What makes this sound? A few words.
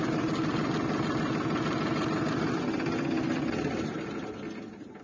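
tractor engine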